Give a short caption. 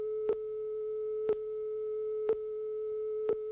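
Countdown-leader line-up tone on a videotape commercial.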